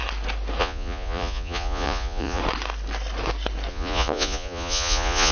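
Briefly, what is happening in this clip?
Frosty white ice being bitten and chewed close to a lapel microphone: a steady run of sharp, brittle crunches as the ice breaks between the teeth, over a constant low hum.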